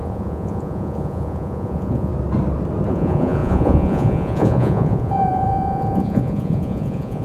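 Montgomery hydraulic elevator car travelling down with a steady low rumble, after a click just as the floor-1 button is pressed. About five and a half seconds in, a single steady chime sounds for about a second.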